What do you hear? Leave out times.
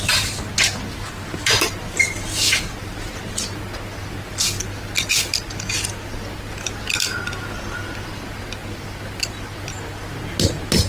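Hammer striking a screwdriver used as a punch on the broken metal handle bracket of a sublimation heat press, to knock out its hook.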